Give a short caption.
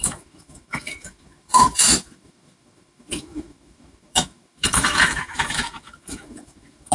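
Ice cubes clinking in a drinking glass and a plastic cup tapping against it as a drink is poured over the ice: a scatter of short clinks and taps.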